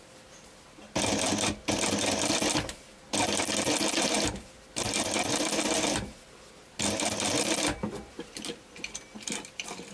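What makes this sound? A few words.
sewing machine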